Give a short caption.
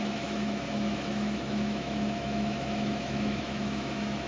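Tractor engine and its mounted three-section grass mower running steadily while mowing.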